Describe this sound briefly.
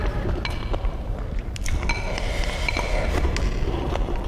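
Wooden chopsticks tapping and scraping against a ceramic bowl as rice is shovelled up and eaten: a run of light clicks and clinks, several of them ringing briefly, with eating sounds.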